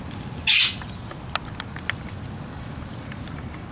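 A cat hissing once, a short harsh hiss about a second in, followed by a couple of faint clicks.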